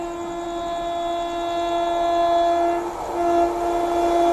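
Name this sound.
train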